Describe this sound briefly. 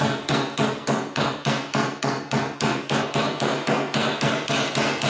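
Hammer blows on ringing metal.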